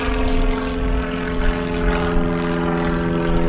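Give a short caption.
Small propeller airplane flying overhead, its engine note sinking slowly in pitch.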